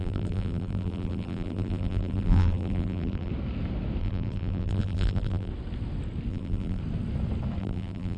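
Wind buffeting the microphone of a mountain biker's camera while riding, a steady rumble. A short high ringing note at the very start and one heavy knock about two seconds in.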